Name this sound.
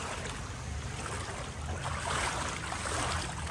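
wading water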